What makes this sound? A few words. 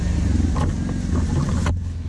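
ATV engine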